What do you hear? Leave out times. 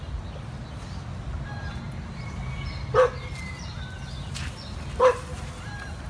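A dog barking.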